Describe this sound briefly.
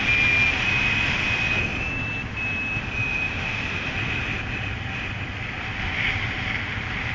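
Airflow rushing over the camera microphone of a paraglider in flight, a steady wind noise, with short high variometer tones that shift slightly in pitch from one to the next.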